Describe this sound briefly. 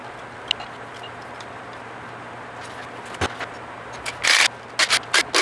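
Workshop handling noises over a faint steady hum: a few light clicks.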